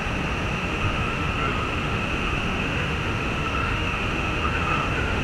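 Steady outdoor ambience on calm water: an even hiss with a constant high-pitched band over it, and a few faint distant calls in the second half.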